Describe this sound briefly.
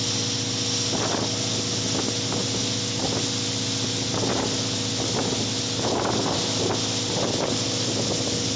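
Outboard motor running steadily under way, over the rush of water and wake.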